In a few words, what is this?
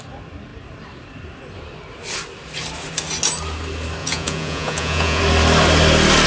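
vehicle engine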